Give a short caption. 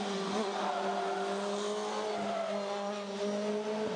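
Racing cars' engines revving hard, the pitch climbing and dropping again and again through gear changes and braking as each car passes through the bends.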